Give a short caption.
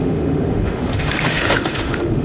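A hooked trout splashing at the water's surface as it is hand-lined in.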